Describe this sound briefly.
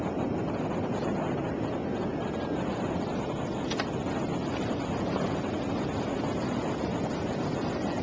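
Steady wind buffeting the microphone over the rush of breaking ocean surf.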